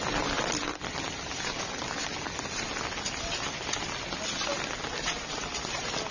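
Steady rain pattering, with a few sharper drop-like ticks scattered through it.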